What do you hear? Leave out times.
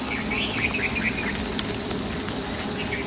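Steady, high-pitched insect chorus droning without a break, with scattered short chirps over it.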